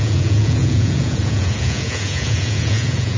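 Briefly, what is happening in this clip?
Steak and asparagus sizzling in butter on a ribbed grill pan, a steady hiss.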